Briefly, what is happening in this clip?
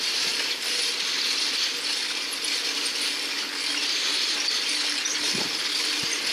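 A bicycle riding over brick street paving.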